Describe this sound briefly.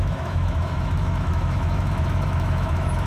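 Car engine idling steadily, low-pitched.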